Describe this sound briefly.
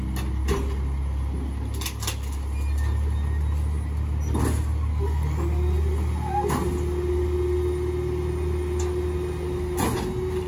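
Loadmaster rear-loader garbage truck idling, with sharp knocks as wooden fence sections and bulk waste are thrown into the hopper.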